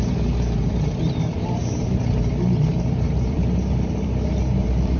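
A small boat's motor running at a steady, low drone as the boat cruises across the lake.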